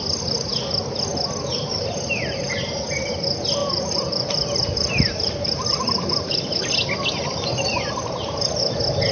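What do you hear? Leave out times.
Insects and birds.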